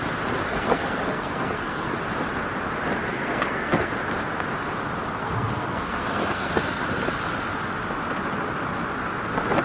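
Steady wind blowing, with a whistling tone that drifts slowly up and down in pitch and a few light clicks.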